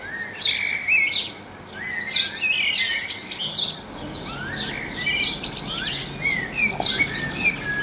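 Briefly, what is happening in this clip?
Small garden songbirds faintly twittering and chirping: a busy, continuous run of short high notes and quick gliding calls.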